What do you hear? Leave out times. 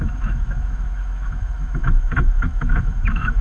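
Off-road 4x4 engine idling: a steady low rumble, with short bursts of higher sound breaking in several times.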